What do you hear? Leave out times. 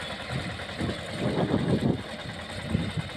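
A compact tractor's engine running under load while its side-mounted mower cuts grass, with uneven low bumps and surges.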